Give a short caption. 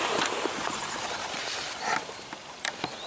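Hen mallard, a live decoy duck, quacking: three quacks early on.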